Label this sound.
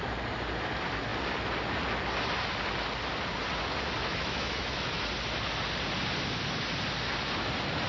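noise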